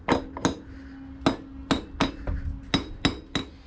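A hammer tapping on a Moto Guzzi V7's bevel box (rear final drive housing) to knock it loose from the swingarm. About ten sharp taps come in two runs, four quick ones, a short pause, then six more, and each tap rings briefly.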